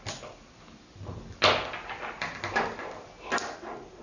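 Small die-cast metal armor pieces of a Myth Cloth action figure clicking and clacking as they are pressed onto the figure's leg by hand: a series of sharp clicks, the loudest about one and a half seconds in, with several more after it.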